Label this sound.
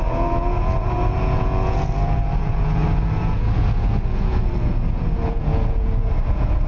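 car engine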